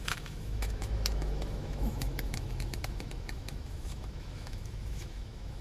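Thin plastic food tub handled and tipped, crackling and clicking sharply as wet food is shaken out of it, over a steady low rumble.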